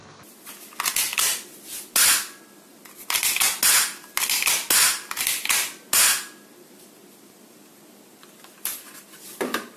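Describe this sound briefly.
Black plastic toy pistol being fired: a run of sharp snaps and clicks coming in quick clusters.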